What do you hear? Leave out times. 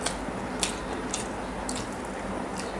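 Close-miked mouth sounds of a person eating rice and curry by hand: wet chewing and smacking.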